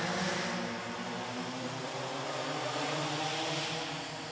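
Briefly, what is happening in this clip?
Several minimoto pocket bikes' small two-stroke engines revving up and down as they lap the track. The pitch rises and falls over and over as the riders brake for corners and accelerate out of them, echoing in a large indoor hall.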